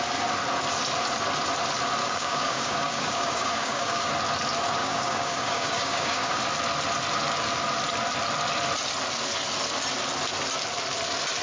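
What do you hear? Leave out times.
Egg-battered jeon sizzling in oil on a flat griddle: a steady, dense hiss, with a steady hum of a few tones underneath.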